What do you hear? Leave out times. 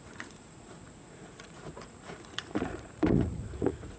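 Mountain bike rolling up onto a wooden deck: a few faint clicks.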